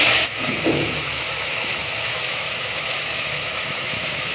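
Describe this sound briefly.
Baby corn and carrot pieces sizzling as they fry in oil in an open pressure cooker, stirred with a wooden spatula that ticks and scrapes against the pot.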